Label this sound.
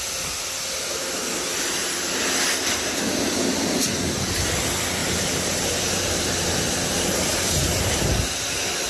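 pressure washer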